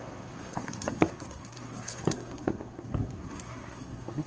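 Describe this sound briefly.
Fireworks going off: a scattered string of sharp bangs and pops at irregular intervals.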